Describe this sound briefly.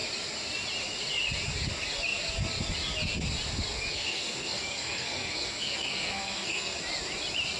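Outdoor daytime ambience: many small birds chirping and a steady high-pitched insect drone, with a few brief low rumbles.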